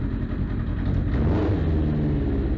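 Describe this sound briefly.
1979 Honda CB750 DOHC's air-cooled inline-four engine idling steadily.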